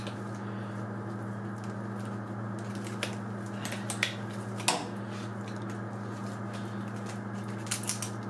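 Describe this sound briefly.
Butcher's knife cutting and scraping through a deer carcass's spine joint and meat, in scattered short scrapes and clicks.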